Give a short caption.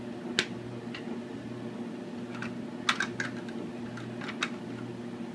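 Plastic clicks and taps as a Lego Duplo toy train's cars are handled and pushed together on the track, about a dozen separate clicks.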